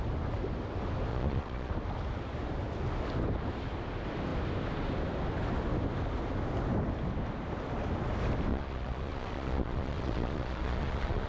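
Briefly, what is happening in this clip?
Rushing whitewater around a kayak, with waves splashing against the bow and wind buffeting the microphone.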